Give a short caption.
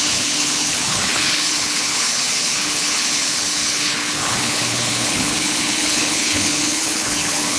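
CNC milling of aluminium on a Tormach PCNC 770.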